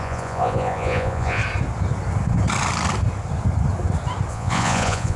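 Horse trotting on a lunge line in a circle on grass, snorting out twice, about two seconds apart, over soft hoofbeats.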